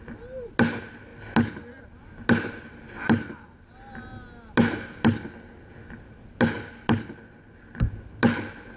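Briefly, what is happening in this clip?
Aerial fireworks going off.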